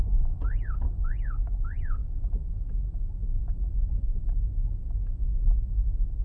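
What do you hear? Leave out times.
Low rumble of a car driving, heard from a dashcam inside the cabin.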